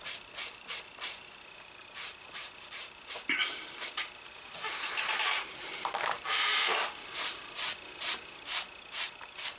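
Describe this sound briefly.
A green pad buffing excess conditioner off a black leather holster, in quick back-and-forth rubbing strokes.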